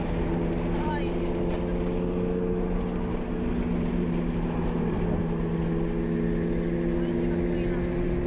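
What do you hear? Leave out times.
Lamborghini V12 engines cruising on the expressway, a steady loud engine note whose pitch drifts slowly upward.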